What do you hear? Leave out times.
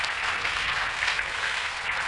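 Many people clapping steadily together: a congregation applauding, quieter than the preaching around it.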